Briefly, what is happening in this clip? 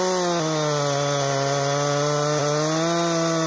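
Husqvarna 460 Rancher two-stroke chainsaw running hard under load in an Alaskan chainsaw mill, ripping lengthwise through a cedar log. The engine pitch wavers as the cut is fed.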